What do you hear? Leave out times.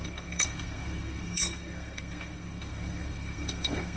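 Steel tools and small valve parts clinking against the cylinder head of a WD615 truck diesel engine during valve-train reassembly.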